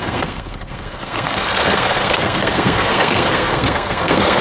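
Rain beating on a moving car's windshield and roof, heard from inside the cabin, with scattered sharper drop impacts. It is quieter for about the first second, then holds steady.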